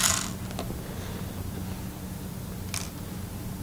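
A brief clatter of small hard objects being handled at the start, then a faint click about three seconds in, over a steady low hum.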